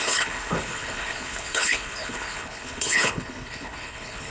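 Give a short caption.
Spatula stirring and scraping sabji in a steel kadhai, with the vegetables sizzling.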